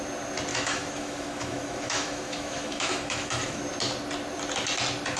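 Computer keyboard typing: about twenty key clicks in short, irregular runs as terminal commands are entered.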